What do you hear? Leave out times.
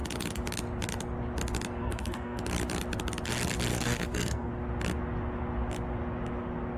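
High-voltage fractal-burning transformer humming steadily as current arcs and burns across wet oak wood.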